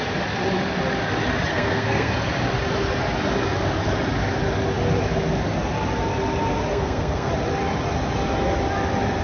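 Traffic on a rain-wet city street: vehicles driving past with tyres hissing on the wet road and a steady engine hum underneath, with voices in the background.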